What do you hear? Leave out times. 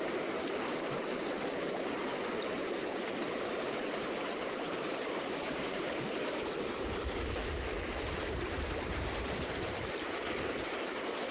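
Fast-moving creek rushing over rocks and boulders: a steady hiss of riffles and whitewater.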